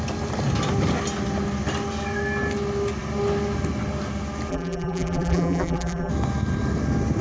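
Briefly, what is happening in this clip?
Diesel engine of a Hitachi UH07 long-arm excavator running steadily under hydraulic load while its bucket digs and lifts soil.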